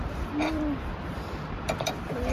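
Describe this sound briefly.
Irregular metallic clicks and clinks of a car's scissor jack being worked with its crank handle, as the jack is lowered during a tyre change.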